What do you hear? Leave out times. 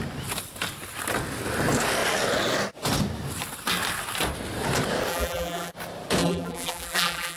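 Skateboard wheels rolling on concrete, mixed with the clatter and smacks of the board hitting ramps and the ground.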